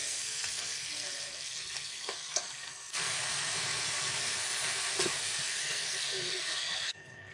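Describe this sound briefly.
Sliced pork with lotus root, onion and carrot sizzling in hot oil in a frying pan, with scattered clicks and knocks of chopsticks and a spatula stirring against the pan.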